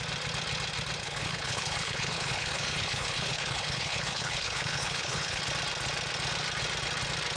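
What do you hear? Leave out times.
The 1977 Harley-Davidson XLCR 1000's air-cooled Ironhead V-twin engine idling steadily with a fast, even beat.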